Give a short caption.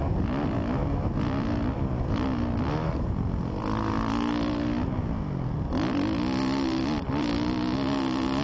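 Motocross dirt bike engine, heard close up from the rider's own bike, revving up and falling back again and again as the throttle is opened and closed through the track's jumps and turns.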